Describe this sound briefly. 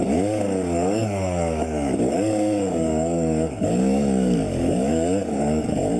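Dirt bike engine heard from the rider's helmet.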